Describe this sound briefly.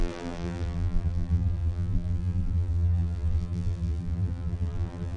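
Wind buffeting the microphone: a steady low rumble.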